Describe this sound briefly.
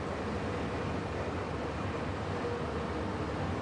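Meitetsu 9500 series electric train running, heard from behind the driver's cab: a steady rumble of wheels on rail with a low motor hum.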